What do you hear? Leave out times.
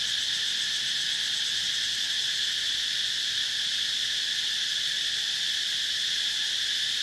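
A steady chorus of insects: a continuous high-pitched buzz in several pitches that goes on without a break or change.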